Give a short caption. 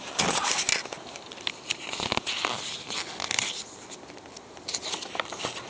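Paper magazine pages, a printed card and plastic wrapping rustling and crinkling as they are handled, in irregular bursts with small clicks.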